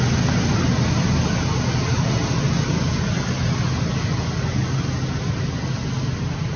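A steady low rumble and hiss of motor traffic, slowly growing fainter.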